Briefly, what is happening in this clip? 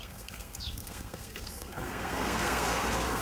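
Residential street ambience.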